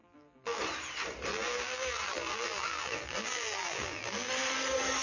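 Electric immersion (stick) blender switching on abruptly and running as it purees cooked zucchini in a steel pot, its motor pitch rising and falling as the load changes.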